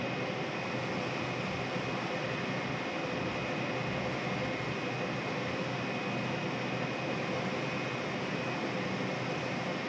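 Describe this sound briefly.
Passenger ship's engines and on-board machinery running steadily: a loud, even drone with a thin, high steady whine over it.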